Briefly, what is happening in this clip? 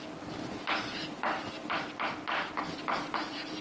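Chalk writing on a chalkboard.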